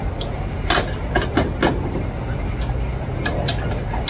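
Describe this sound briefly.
Hand tools and metal parts clicking and clinking irregularly while a small metal wiring plate is fastened on a car, with short runs of ratchet-like clicking.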